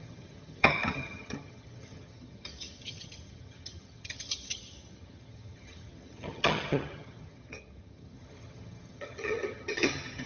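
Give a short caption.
Kitchenware being handled: a plate and metal tongs clattering and clinking in scattered knocks.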